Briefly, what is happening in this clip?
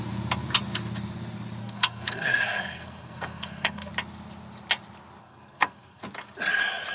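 Crickets chirring steadily, with scattered short metallic clicks and clinks of hand tools on the steering rack's mounting bolts.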